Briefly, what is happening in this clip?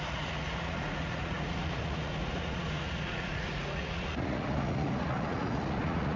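Jet airliner's twin rear-mounted engines at takeoff power: a loud, continuous rushing roar.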